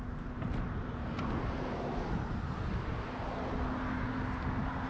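Wind rumbling on the microphone while riding a bicycle, a loud, steady low noise with a faint steady hum underneath.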